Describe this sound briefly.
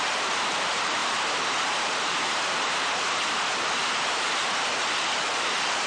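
Several truck-mounted multiple rocket launchers firing a salvo together, their rocket launches merging into one loud, unbroken rushing roar.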